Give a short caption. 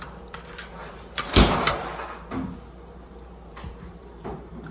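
Household handling noises.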